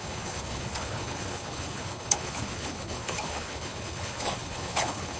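Hand tap being turned with a tap wrench to cut threads in the radial holes of a small metal antenna mount: a few faint, sharp metallic clicks and ticks, the clearest about two seconds in and again about four and a half seconds in.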